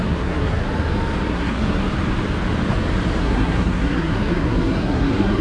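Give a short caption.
City street traffic ambience: cars and buses running past on rain-wet roads, a steady mix of engine rumble and tyre noise.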